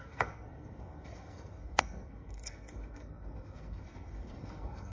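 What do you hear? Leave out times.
Rapid, repeated impacts from a workshop tool in short bursts.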